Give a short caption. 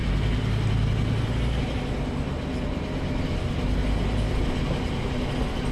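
On-board sound of a Scania K310UD double-decker bus under way in Drive: its Scania DC9 five-cylinder diesel and ZF six-speed automatic gearbox running steadily. Body rattles and road noise run throughout, with a few louder knocks.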